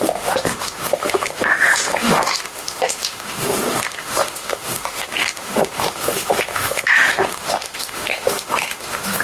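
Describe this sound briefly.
Pot of beef-skin stew boiling with a dense run of small irregular pops, while a ladle stirs through it in the metal pot.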